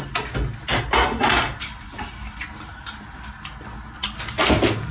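A metal spoon knocking and scraping in a disposable aluminium foil pan of wet cornmeal dressing: a few short clatters in the first second and a half, then quieter. A low steady hum starts near the end.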